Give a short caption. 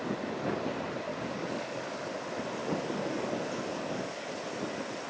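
Strong wind buffeting the microphone in uneven gusts, over the faint rolling of a double-stack container freight train's cars passing at a distance.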